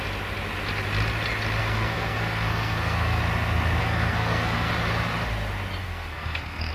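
A steady low engine hum with a faint rushing noise, stronger in the middle and fading out at the end.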